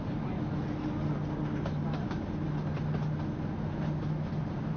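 Miniature passenger train running along its track, heard from aboard: a steady low engine hum with occasional faint clicks.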